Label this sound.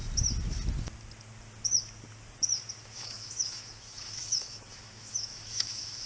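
wind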